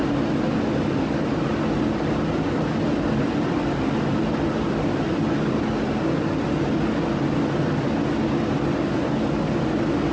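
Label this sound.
spray booth fan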